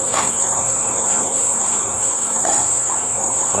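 Insects trilling, a steady high-pitched drone that does not break, with a couple of faint soft taps.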